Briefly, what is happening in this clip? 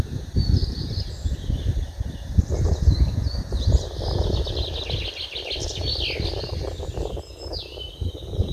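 Small songbirds singing and chirping in pine woods.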